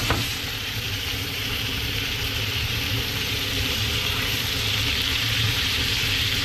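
Blackened cobia pieces sizzling steadily in a hot pan on the stove, over a steady low hum.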